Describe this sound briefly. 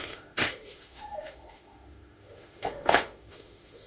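Oracle cards being handled and dealt onto a spread.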